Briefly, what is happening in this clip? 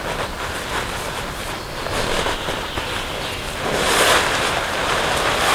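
Nylon hammock fabric rustling and swishing as it is pulled out of its hanging stuff sack.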